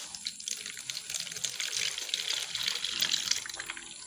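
Snail slime being poured from a plastic bowl through a fine plastic mesh strainer into a bucket: a steady liquid pour and trickle that thins out near the end.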